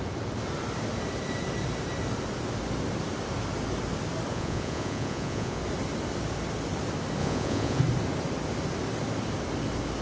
Cervecería Quilmes - Caminata por la Fábrica 1
Caminando por la fábrica de cerveza Quilmes (1).
19 October, 15:00